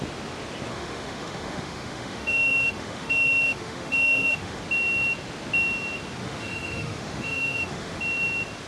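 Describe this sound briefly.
Vehicle reversing alarm beeping.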